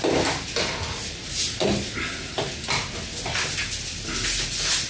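Light plastic knocks, taps and scraping as a roller blind's tube and end fitting are handled and pushed into their mounting bracket: a sharp tap about a quarter second in, then a few fainter ones.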